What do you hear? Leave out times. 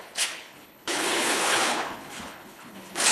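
Painted canvas being torn and handled.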